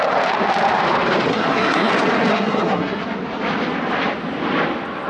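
Jet noise from a MiG-29 Fulcrum's two Klimov RD-33 turbofans as the fighter flies a display turn: a loud, rough rushing sound with a constant crackle, easing off slightly in the second half.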